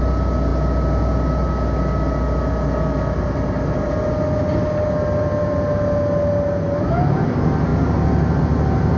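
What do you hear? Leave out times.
Volvo B7LA articulated city bus running, a steady engine drone with a whine that drifts slowly in pitch.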